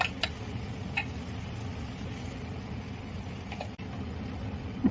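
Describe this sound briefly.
Steady low hum of a kitchen range hood fan at the stove, with light clinks of a spatula and bowl against a wok.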